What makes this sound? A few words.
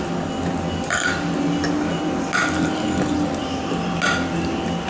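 spoon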